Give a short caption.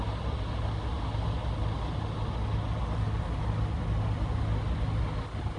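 The barge's diesel engine running with a steady low rumble as it passes through the raised lift bridge.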